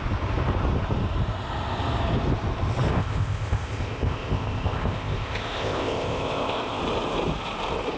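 Wind buffeting an action-camera microphone at speed, over the continuous roar of longboard wheels rolling on asphalt during a fast downhill run.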